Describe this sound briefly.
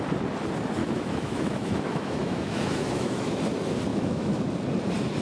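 Steam-hauled train running at speed: a steady rumble and rush of wheels on the rails, with wind on the microphone.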